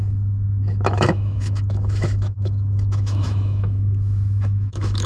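A few light clicks and knocks of hand work: the oil filter housing cap of a BMW M57 diesel being screwed back in by hand. Near the end, a short cluster of metal clinks as tools are picked up off the engine cover.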